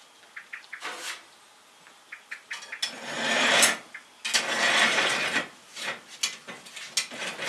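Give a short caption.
Metal clinks, taps and scrapes from a long metal rod being worked at the mouth of a tandoor.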